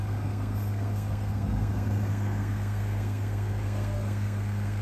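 A boat's engine idling: a steady low drone that holds an even pitch throughout.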